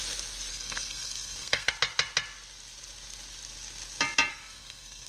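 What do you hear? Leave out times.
Sea trout fillets sizzling in a cast iron skillet.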